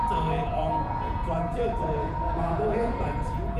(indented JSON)
{
  "title": "Taipei, Taiwan - protest",
  "date": "2014-03-22 23:17:00",
  "description": "Walking through the site in protest, People and students occupied the Legislature",
  "latitude": "25.04",
  "longitude": "121.52",
  "altitude": "11",
  "timezone": "Asia/Taipei"
}